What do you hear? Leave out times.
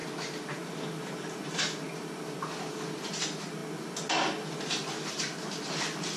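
Kitchen utensils and dishes being handled at a cutting board and stove: scattered light clicks and clinks.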